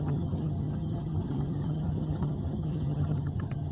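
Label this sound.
car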